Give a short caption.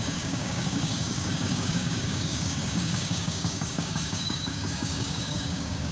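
Freight train of covered hopper cars rolling past at close range: a steady rumble of steel wheels on the rails, with a faint high whine over it.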